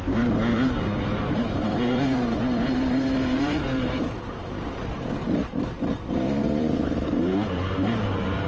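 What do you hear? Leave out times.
KTM dirt bike's engine heard close up from the bike itself, revving up and down through the throttle.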